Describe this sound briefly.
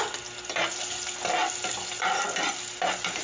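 Chopped onion and garlic sizzling and crackling in hot cooking oil in a pot, with a spoon stirring them.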